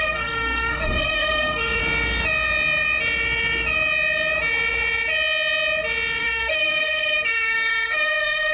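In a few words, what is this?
siren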